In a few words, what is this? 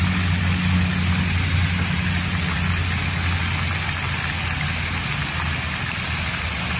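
fountain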